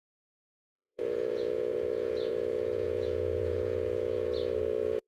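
Microwave oven running: a steady electric hum of several close tones with a low drone beneath, lasting about four seconds. It starts after a second of silence and cuts off abruptly.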